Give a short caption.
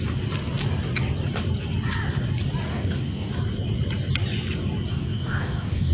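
Eating sounds from a bowl of bakso meatball noodle soup: noodles slurped, chewing, and a plastic spoon against a plastic bowl, coming as short irregular sounds over a steady low outdoor rumble.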